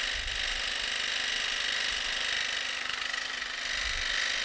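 Electric jigsaw, mounted upside down with a very fine blade, running steadily as it cuts through thin sheet metal.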